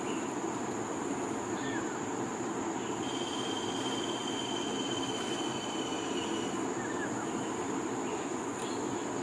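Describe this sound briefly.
Tropical forest ambience: a steady high-pitched insect drone over a low steady hum.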